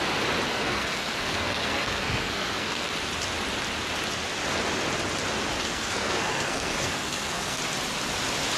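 Heavy hurricane rain driven by strong wind: a steady rushing hiss that stays even throughout.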